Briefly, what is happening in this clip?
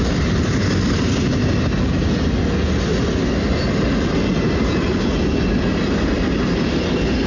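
Freight train of tank cars and boxcars rolling steadily past, its wheels clicking over the rail joints under a continuous loud rumble.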